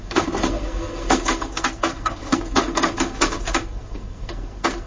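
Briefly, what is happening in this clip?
Pioneer CT-P720WR cassette deck clicking: bursts of quick sharp clicks from its transport buttons and mechanism as it is switched between functions, with a faint steady hum in places. The deck has been re-belted and its mechanism still keeps stopping and will not fast-forward or rewind.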